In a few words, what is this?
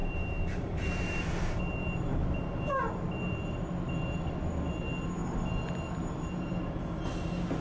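bus beeper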